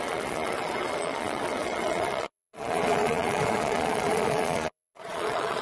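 Stick-welding arc crackling steadily as an electrode rod burns along a seam on steel pipe. The sound comes in three takes, cut off by a brief silence about two seconds in and again about four and a half seconds in.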